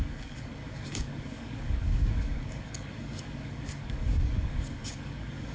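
1993 Topps baseball cards being handled one by one, taken off a stack and dealt onto a pile. There is soft rustling from the handling about every two seconds, with a few light, sharp clicks of cardboard edges.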